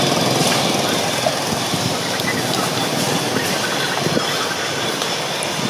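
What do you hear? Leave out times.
Steady outdoor forest background hiss with scattered faint clicks and ticks, and no clear animal calls.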